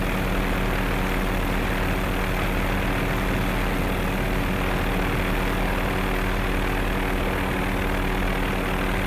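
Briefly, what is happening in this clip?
MD 530F Cayuse Warrior light helicopter in flight: a steady drone of its rotors and single turboshaft engine, with several held tones over the rush of noise.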